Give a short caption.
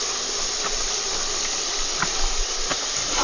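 Korean-style beef short ribs sizzling steadily on a hot PK GO charcoal grill.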